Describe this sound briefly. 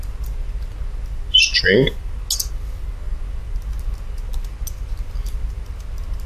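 Computer keyboard typing: scattered light key clicks.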